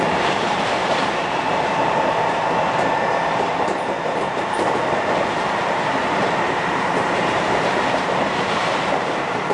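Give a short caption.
Seibu 6000 series electric train with Mitsubishi SiC-VVVF traction equipment running at speed, heard from inside the passenger car.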